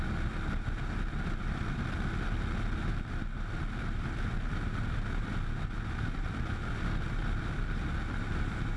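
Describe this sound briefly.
Motorcycle cruising at road speed: a steady rush of wind over the bike-mounted camera mixed with the engine's low hum.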